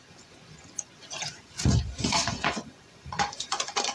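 A little water poured from a plastic water bottle into a plastic tub, then a heavy thump about two seconds in as the bottle is set down on the table, followed by a run of light plastic clicks and taps.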